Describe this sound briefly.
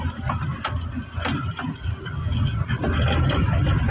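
Engine and road noise inside a Mahindra SUV's cabin on a rough dirt track.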